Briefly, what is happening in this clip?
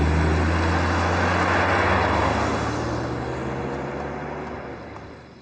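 A car drives past.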